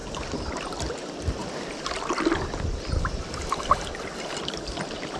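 Shallow trout stream flowing and gurgling, with low wind rumble on the microphone and a few light clicks, the sharpest just after the start and about three and a half seconds in.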